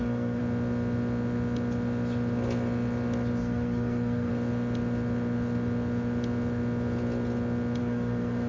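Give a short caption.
Microwave oven running: a steady electrical hum from its high-voltage transformer and magnetron, with faint scattered ticks.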